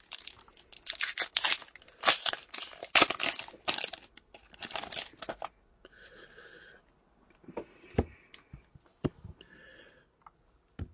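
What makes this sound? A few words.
foil wrapper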